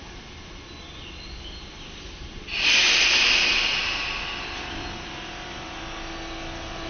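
Tobu 20000-series commuter train standing at the platform with a steady hum; about two and a half seconds in, a sudden loud hiss of air, typical of the air brakes being released before departure, that fades away over a couple of seconds. A faint steady hum follows as the train starts to move near the end.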